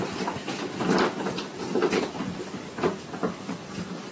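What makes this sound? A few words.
plastic bag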